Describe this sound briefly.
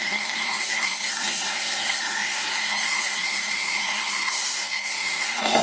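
Small die grinder spinning a yellow abrasive disc against bare sheet metal, cleaning the metal around drilled holes before soldering. It gives a high whine that wavers as the disc bears on the metal.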